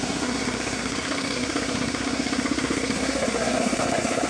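Single-cylinder diesel engine of a farm irrigation pumping set, running steadily with an even, rapid beat just after being started by hand crank.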